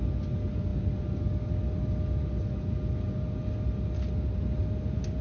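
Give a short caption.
Steady cabin noise of an Embraer 175 airliner on approach with its flaps extended: a constant low rush from the engines and the airflow, with a faint steady whine that rises slightly in pitch in the later part.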